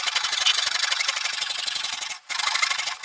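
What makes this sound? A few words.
rasp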